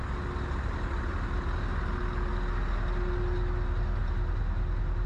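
Steady loud rumble of lorry diesel engines running among parked trucks on a ferry's vehicle deck, with a steady hum running through it.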